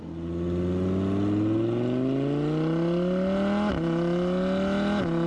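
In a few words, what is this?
car engine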